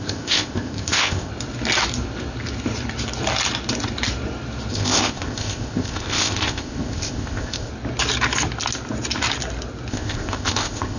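Foil wrapper of a cream cheese block being peeled open and crinkled by hand, an irregular run of crackles and crinkles.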